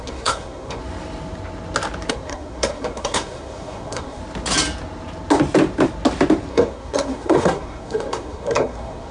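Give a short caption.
Plastic food-storage container lids and latches clicking and knocking as they are handled and snapped shut.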